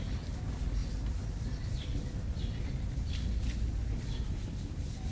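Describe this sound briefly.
Italian sparrows chirping, short scattered chirps repeated throughout, over a steady low rumble.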